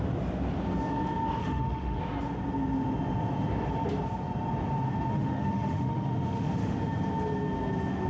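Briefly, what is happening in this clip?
SMRT C151 metro train heard from inside the car, slowing into an underground station.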